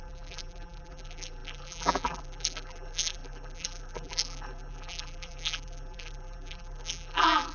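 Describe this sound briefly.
Two people chewing and biting into egg rolls close to a table microphone, with small crackles from the rolls' paper wrappers.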